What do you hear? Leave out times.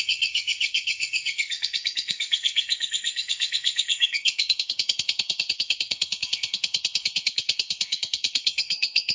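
Lovebird calling.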